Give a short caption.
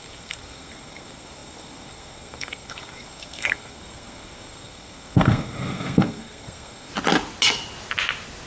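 Water poured slowly into a Cuisinart thermal carafe's lid and draining through it, heard as scattered small drips and trickles.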